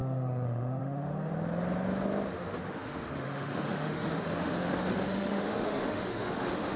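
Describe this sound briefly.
Car engine running steadily.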